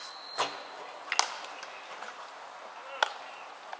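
Three sharp, irregularly spaced knocks of baseballs striking at a practice field, the first with a duller thud, over faint distant voices.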